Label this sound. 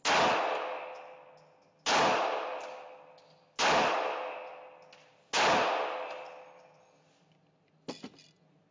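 pistol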